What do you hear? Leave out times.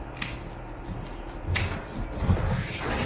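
Pet nail clipper snipping a cat's claws.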